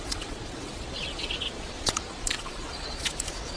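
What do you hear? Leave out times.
Small birds chirping on and off over a faint outdoor background.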